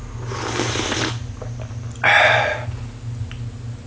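A man slurping cold mulhoe broth and raw fish off a spoon. There are two short slurps, the first about half a second in and the second, louder one just past two seconds in, over a steady low hum.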